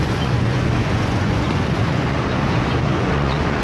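Steady low rumble of wind buffeting the microphone, with faint outdoor background noise.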